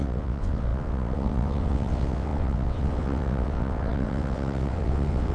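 Steady low background rumble, with a short knock and clink right at the start as a glass bottle is set down on a table, and a fainter click about half a second later.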